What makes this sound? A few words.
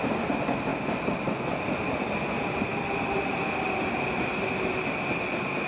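train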